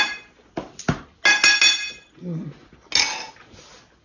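Metal cutlery clinking against plates and bowls during a meal: a sharp ringing clink near the start, a quick run of three around one and a half seconds in, and another about three seconds in.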